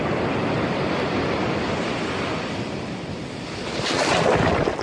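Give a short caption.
Ocean surf on a sandy beach, waves swelling, breaking and washing back, with wind on the microphone.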